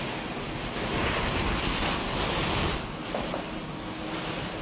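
Clear plastic cover of a wire-shelf mini greenhouse rustling and crinkling as it is handled and pushed aside, in several surges over the first three seconds. Two light clicks follow a little past halfway, then a faint steady hum.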